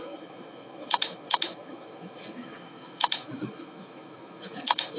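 Computer mouse button clicking: four quick pairs of sharp clicks, a second or more apart, over faint room noise.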